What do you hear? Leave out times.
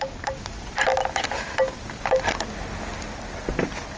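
Irregular sharp metallic clicks and knocks, several with a short ring, from steps and handling on a snow-dusted metal spiral staircase.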